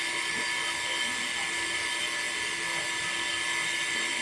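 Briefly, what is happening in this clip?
Mini DC water pump running with a steady high-pitched whine, feeding a thin stream of water through a plastic tube.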